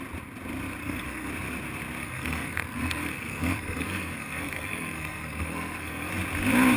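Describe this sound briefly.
Racing ATV (quad) engine revving up and down as it is ridden, pitch rising and falling with the throttle.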